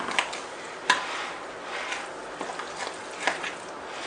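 A fork stirring thick beer bread batter in a glass mixing bowl: soft, faint scraping and squishing, with a few sharp clicks of the fork against the glass.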